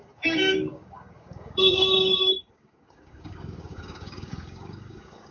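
A vehicle horn honking twice: a short toot, then a longer one of nearly a second. A quieter, even rush of street traffic noise follows for about two seconds.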